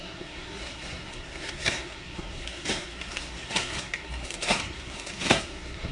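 Sharp knocks and crackles about once a second as toddlers handle plastic toys, a wooden stick and a crisp packet, over a faint steady hum.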